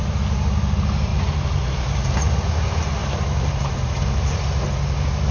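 Off-road vehicle engine running steadily at low revs, a deep even drone, while the vehicle crawls over boulders.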